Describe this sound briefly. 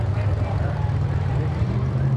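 Demolition derby cars' V8 engines rumbling at low speed.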